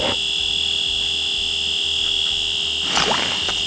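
A steady high-pitched whine with fainter higher tones above it, unbroken throughout, with a brief rustle about three seconds in.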